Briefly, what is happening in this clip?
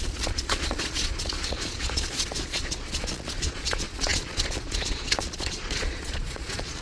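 Brisk footsteps on a wet, muddy path, a quick irregular run of crunching and squelching steps, over a low rumble of wind or handling noise on the microphone.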